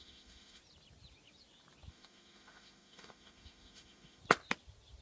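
Light crunching of feet on gravel, with faint bird chirping. Two sharp clicks come close together about four seconds in.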